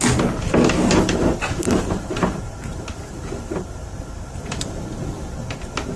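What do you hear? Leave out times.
Test leads and plastic probes of a multimeter being handled, giving irregular clicks, taps and rustling of the cables.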